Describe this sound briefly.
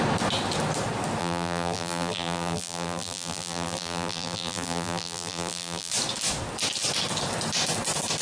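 Mustard seeds sizzling in hot oil and starting to pop.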